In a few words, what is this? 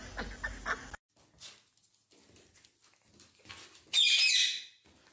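parakeet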